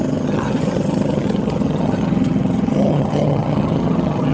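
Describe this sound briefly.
Honda Monkey-style minibike's single-cylinder engine running while being ridden, its pitch wavering up and down with the throttle.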